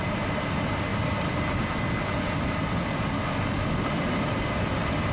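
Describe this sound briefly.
Case IH 9250 combine harvester running steadily as it harvests rice: a heavy diesel engine rumble with a steady high whine over it.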